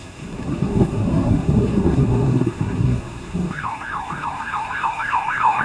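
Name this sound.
thunderstorm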